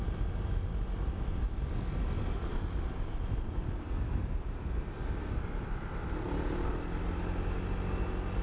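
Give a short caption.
Motorcycle engine running at cruising speed, under a heavy, steady wind rumble on the helmet-mounted microphone.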